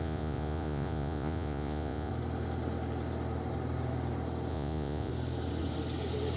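A steady low hum like an engine idling.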